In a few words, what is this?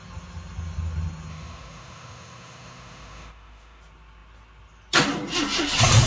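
car engine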